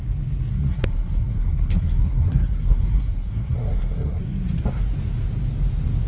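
Steady low rumble of a moving car heard from inside the cabin: engine and tyre road noise while driving, with a faint click about half a second in.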